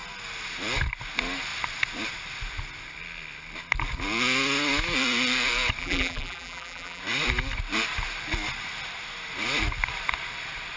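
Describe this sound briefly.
1996 Honda CR250's single-cylinder two-stroke engine revving hard and dropping back again and again as the dirt bike is ridden round a motocross track, the pitch climbing and falling with each burst of throttle. Wind rushes over the on-bike microphone, with a few sharp knocks from the bike over bumps.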